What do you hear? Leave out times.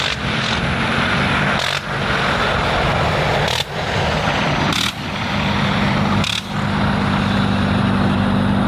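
Sopwith Snipe biplane's rotary engine and propeller passing low overhead.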